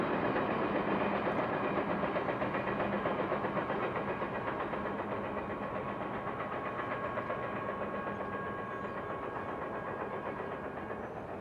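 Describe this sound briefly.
Double-stack intermodal container train's wheels clattering along the rails as its last cars pass and roll away.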